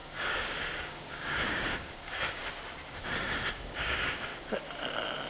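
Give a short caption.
High-pressure jet wash lance spraying water onto a motorcycle.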